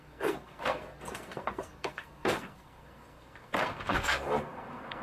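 Balcony window frame being unlatched and slid open: a few sharp clicks and knocks, then a scraping, rattling slide about four seconds in, after which the steady noise from outside grows louder.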